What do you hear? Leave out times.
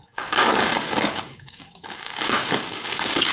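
Plastic parcel wrapping crinkling and rustling in irregular bursts as hands pull it open from the side.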